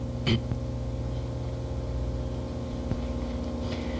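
Steady low electrical hum on the recording, with one short noise about half a second in and a faint click near three seconds.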